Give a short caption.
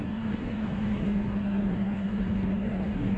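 A 2009 Yamaha Vector snowmobile's four-stroke three-cylinder engine running on the move, over a steady rushing noise.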